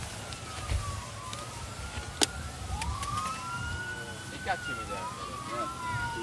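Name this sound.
siren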